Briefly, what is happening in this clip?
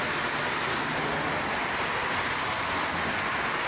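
Steady road traffic noise, rising and falling as vehicles pass, with the rumble of an approaching train.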